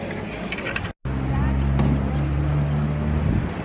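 Street sound with a vehicle engine running close by: a steady low hum that comes in after a brief dropout about a second in and fades near the end.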